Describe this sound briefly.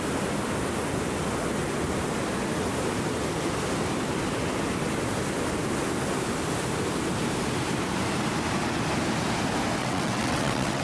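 River in flood rushing through whitewater rapids, a loud, steady, unbroken rush of water, the river running high over its banks with rain and snowmelt.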